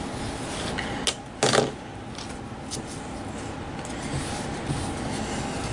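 Crafting tools handled on a self-healing cutting mat while trimming fabric with a rotary cutter and wooden ruler: two light clicks and one short scrape a little under one and a half seconds in, over faint room noise.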